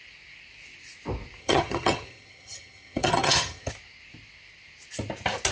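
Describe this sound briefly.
Black electrical insulating tape pulled off its roll and cut with scissors.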